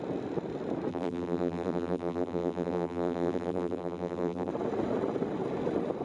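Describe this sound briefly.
Arno Silence Force 40 cm electric fan running at its lowest speed.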